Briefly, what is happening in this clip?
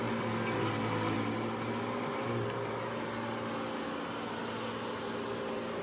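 Rayco stump grinder running at full throttle, its engine holding a steady drone under the rasping of the cutter wheel chewing a stump into chips.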